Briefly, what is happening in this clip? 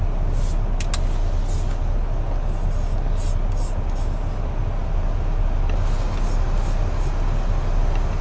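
Steady low background hum with a little hiss.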